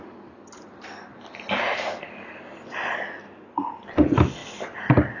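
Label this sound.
breathing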